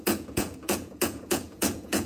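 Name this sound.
hammer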